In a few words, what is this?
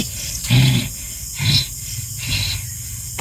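man's voice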